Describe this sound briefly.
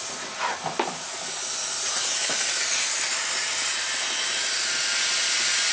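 Steam hissing steadily from a hose tip held under a towel against a guitar's neck joint, softening the old glue.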